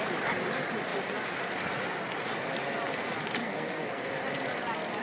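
River water rushing steadily over shallow rapids, with a mountain bike's wheels splashing through the water at the start.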